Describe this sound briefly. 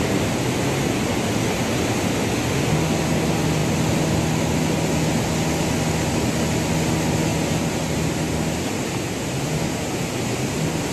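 Floodwater rushing loudly and steadily in a torrent.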